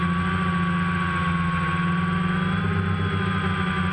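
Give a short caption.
Camera drone's motors and propellers whining steadily, heard through the drone's own microphone.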